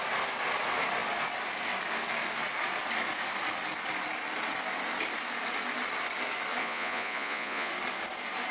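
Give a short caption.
Gear-driven electric motor of an automatic wall rendering machine running steadily as its mortar-filled carriage climbs the mast, pressing cement mortar onto the wall.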